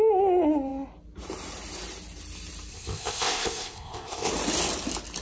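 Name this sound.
crinkling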